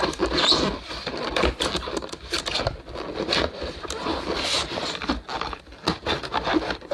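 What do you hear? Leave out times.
Hands handling and folding a stiff printed panel: scraping and rustling broken by many sharp clicks and taps.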